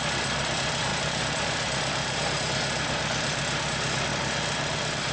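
Ford 800 tractor's four-cylinder engine running steadily with its valve cover off.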